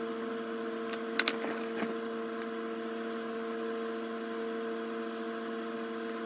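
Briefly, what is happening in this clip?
A steady electrical-sounding hum of several held tones.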